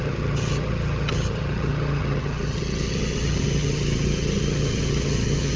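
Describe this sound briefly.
Gravity-feed air spray gun hissing as it sprays paint, over the steady drone of a motor running.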